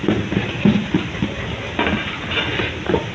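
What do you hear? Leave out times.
Fingertips and palms pressing and patting pizza dough flat on a floured countertop: soft irregular taps.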